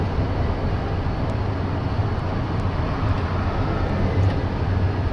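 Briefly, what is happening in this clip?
Steady engine drone and tyre noise of a vehicle cruising on a highway, with a low hum underneath.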